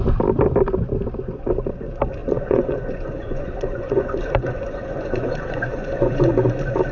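Underwater sound picked up by a camera in its housing while diving a kelp forest: a muffled low rumble of water with scattered short clicks and ticks, one sharper tick a little past halfway.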